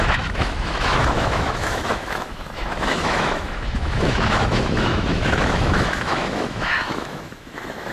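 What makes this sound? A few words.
skis on snow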